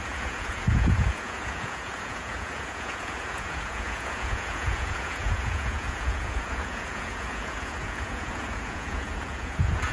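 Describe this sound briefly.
Steady hiss of rain falling, with a few low thumps scattered through it.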